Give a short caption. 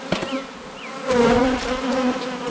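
Honey bees from a strong, stirred-up colony buzzing in large numbers around an opened hive, a steady hum.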